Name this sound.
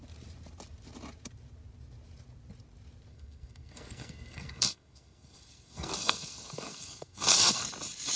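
spray foam can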